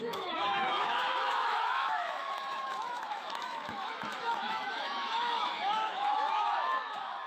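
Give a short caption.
A couple of sharp smacks of a sepak takraw ball being kicked.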